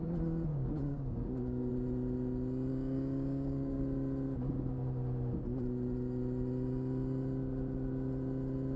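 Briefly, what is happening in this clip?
BMW S1000RR's inline-four engine with an Akrapovic exhaust, heard from the rider's seat while riding.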